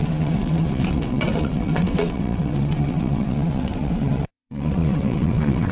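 Cookware clinking, a few light taps of the glass pot lid and metal against the stainless pot over a pot simmering, with a steady low hum underneath. The sound drops out for a moment about three quarters of the way through.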